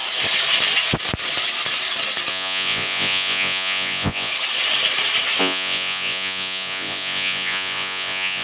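Spice-coated rui (rohu) fish pieces sizzling steadily in hot mustard oil in a kadai, with a few sharp pops and clicks.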